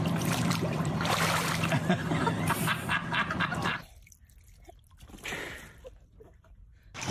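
Pool water splashing and sloshing for about four seconds, with a steady low hum beneath it. Then it goes much quieter, with only faint small water sounds, until a loud rush of water noise starts near the end.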